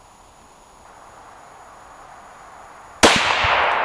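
A single .308 Winchester rifle shot, a 168-grain Hornady BTHP handload seated touching the lands, fired from a Savage Model 10 bolt-action rifle with a 26-inch bull barrel. One sharp crack about three seconds in, followed by a long echo fading slowly.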